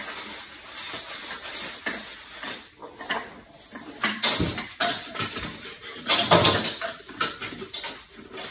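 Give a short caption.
Hand-work noises at an open oil-fired boiler: irregular rustling and rubbing with scattered light knocks and clicks as parts are handled and wiped with a cloth.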